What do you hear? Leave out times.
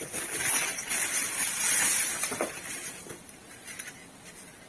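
Plastic wrapping and foam packing bags rustling and crinkling as wrapped plastic ceiling-light frames are handled in a cardboard box. The sound comes in irregular bursts.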